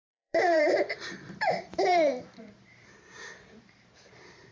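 Brass spring door stop being flicked and twanging with a wobbling boing, three times in quick succession, the first about half a second in; after that only softer sounds.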